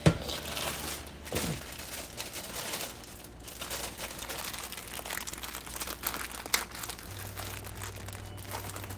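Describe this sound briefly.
A plastic bag of dry pinto beans crinkling as it is handled, while hands sift the hard dry beans in a plastic colander, with a few sharp clicks of beans.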